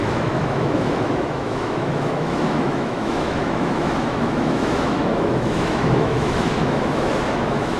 Esch-sur-Alzette, Luxembourg - Deep mine
Exploring a very deep tunnel in the Ellergrund mine. We are in the called green ore layer. It's the deeper layer of the mine, which counts 8 levels : the green, the black, the brown, the grey, the red, the wild red, the yellow and the wild yellow. Unfortunately for us, as it's very deep, there's a lot of water. We are trying to cross a flooded district.